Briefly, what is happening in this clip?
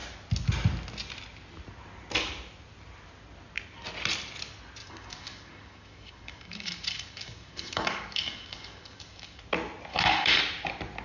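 Irregular taps, knocks and clinks as a yellow-collared lovebird handles small toys on a hard tabletop, with a few metallic rings from a chrome desk bell. The sounds come in clusters.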